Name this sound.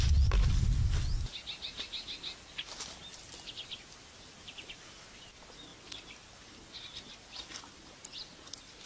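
footsteps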